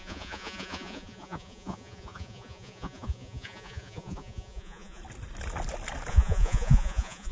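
Ducks splashing and dabbling in shallow water in a plastic kiddie pool and tubs, small irregular splashes. From about four and a half seconds in, wind buffets the microphone.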